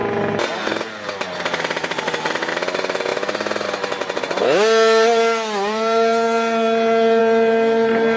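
Two-stroke sprint moped engine at the start line. It revs unevenly with a rapid, ragged pulsing, then about halfway through sweeps sharply up and holds a steady high-pitched note at high revs, dipping briefly once.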